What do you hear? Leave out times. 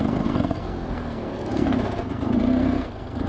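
Dirt bike engine being ridden over a trail, its pitch rising and falling with the throttle.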